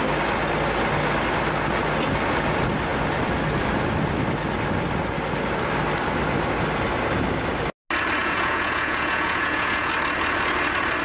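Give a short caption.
Case 970 Agri King tractor engine running steadily.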